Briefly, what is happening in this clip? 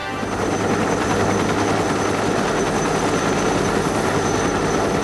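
Helicopter hovering: steady rotor and turbine engine noise with a faint high turbine whine.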